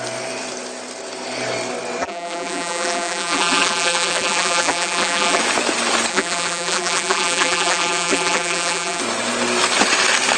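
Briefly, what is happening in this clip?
Shark upright vacuum cleaner running with a steady hum over carpet while it sucks up star-shaped confetti and other small crunchy debris, which crackles and rattles up through the machine. The rattling gets louder in short surges as it passes over piles.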